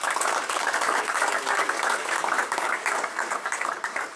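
A small group of people applauding, the clapping tailing off near the end.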